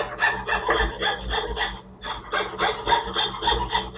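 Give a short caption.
Hand frame scroll saw (fretsaw) cutting through a thin wooden board.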